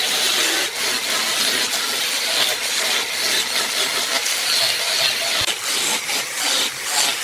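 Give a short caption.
Electric angle grinder with a sanding drum sanding the curved rim of a turned wooden vase: a steady high hiss of abrasive on wood over the motor's whine, full of short scratchy rasps.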